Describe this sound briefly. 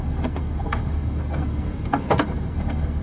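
Scattered light clicks and a few sharper knocks from handling a plywood tabletop and threading metal thumb screws into it.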